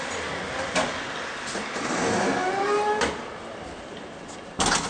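Heavy door being pushed open with a drawn-out, slowly rising creak and a couple of clicks, then a loud knock near the end.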